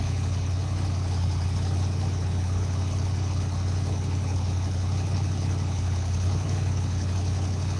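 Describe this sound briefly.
A large engine idling steadily: a loud, deep, even drone that does not change.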